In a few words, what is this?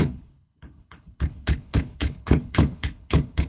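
axe chopping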